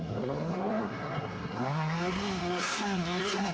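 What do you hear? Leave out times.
Turbocharged Opel Ascona's engine revving hard, its pitch rising and falling again and again as it drifts, heard from on board. Several short bursts of hiss break in over the engine.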